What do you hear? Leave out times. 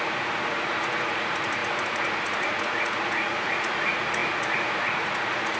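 Steady background hum and hiss.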